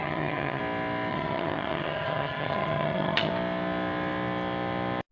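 Electric water pump for a spray wand running with a steady whine, with one sharp click about three seconds in; the sound stops abruptly near the end.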